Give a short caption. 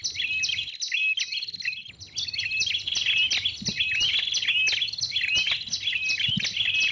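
Tailorbirds calling: a quick, even run of repeated high-pitched chirps from a looped bird-luring call recording.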